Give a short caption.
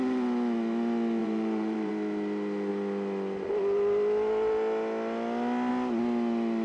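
BMW S1000RR's inline-four engine and exhaust, the note repeatedly climbing under hard acceleration and dropping as the rider shifts or rolls off between corners.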